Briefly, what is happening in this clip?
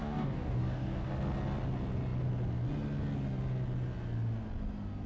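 Triumph Tiger 850 Sport's three-cylinder engine under way, revving up and dropping back through the gears again and again, with a few quick up-and-down swoops and stretches of steady low-rev running in between.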